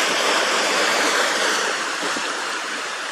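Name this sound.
sea waves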